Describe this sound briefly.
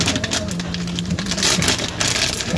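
Irregular crinkling and rustling, like something being handled off to the side, over a steady low hum.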